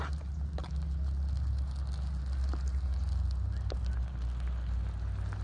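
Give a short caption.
A pot of coconut-milk rundown sauce sizzling and bubbling over an outdoor cooking fire.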